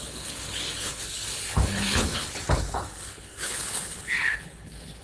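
Woven plastic sacks rustling and crinkling as they are grabbed and pulled against a tractor's sheet-metal body, with a few dull knocks around the middle.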